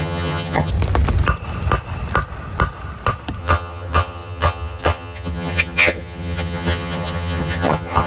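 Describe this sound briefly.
Firewood being chopped and split into smaller kindling pieces.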